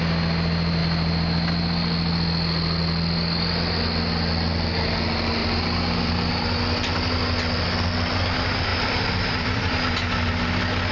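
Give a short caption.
Engines of military trucks, a Deuce and a half and an M818 5-ton tractor, running slowly as they crawl past one after another on a dirt trail: a steady deep drone whose note changes as each truck goes by.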